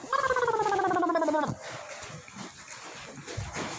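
An animal's call: one wavering, bleat-like cry that falls slowly in pitch and lasts about a second and a half.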